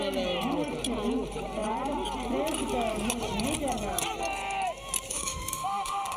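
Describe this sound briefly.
Trackside spectators and coaches shouting encouragement to speed skaters, with many voices overlapping.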